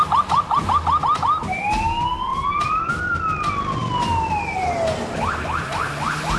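Police car siren switching between a fast yelp of about five sweeps a second and a single slow wail that rises and falls in pitch over about three seconds, then back to the fast yelp.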